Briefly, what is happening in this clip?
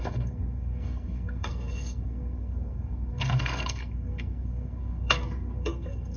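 Plastic cups and a utensil being handled on a ceramic plate.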